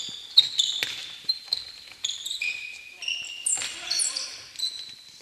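Indoor shoes squeaking on a wooden gym floor in many short, high chirps as futsal players run and turn, with sharp thuds of the ball being kicked or bouncing, the loudest within the first second or so.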